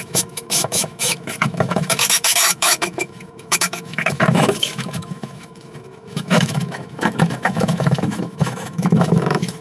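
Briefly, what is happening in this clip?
Hand work while setting large floor tiles: irregular scraping and rubbing of a trowel and tiles on mortar, among many small clicks and taps of plastic leveling-system clips and wedges.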